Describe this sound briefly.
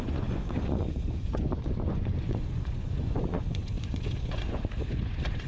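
Wind buffeting the microphone: a loud, steady low rumble with scattered short knocks.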